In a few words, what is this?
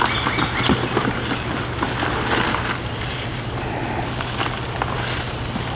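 bird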